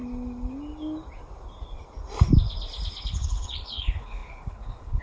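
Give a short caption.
Birds chirping.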